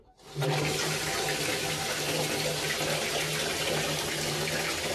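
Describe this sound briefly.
Toilet cistern's ball cock (float-operated fill valve) humming with a steady drone over the hiss of water refilling the tank. It sounds like a hovercraft starting its engines: the noise of a faulty ball cock that needs replacing.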